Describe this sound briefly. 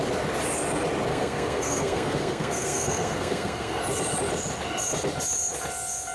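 Japanese level-crossing warning bell ringing in its regular repeating pattern, over the rumble and rail-joint clatter of trains.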